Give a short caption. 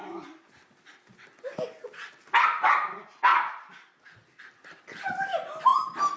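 Dog barking and whining in excited bursts, with high gliding whines among the barks: a dog worked up at what it sees on the television.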